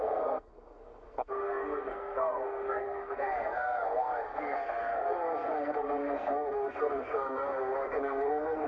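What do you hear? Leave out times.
Cobra 148GTL CB radio's speaker receiving skip transmissions on channel 6 (27.025 MHz): tinny, garbled voices over static.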